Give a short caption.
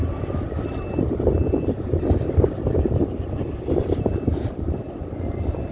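Steady low rumble of a boat's engine with water and wind noise.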